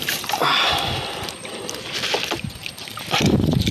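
Handling sounds of a wet net shrimp trap being gathered on the edge of a small fishing boat, with water against the hull, a sharp knock at the start and a heavier low rumble in the last second.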